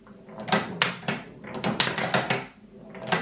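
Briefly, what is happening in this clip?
Homemade wooden tabletop pinball game: a run of irregular wooden knocks, clacks and rolling rattles from the plywood playfield and its wooden flippers and bumpers as it is played and handled.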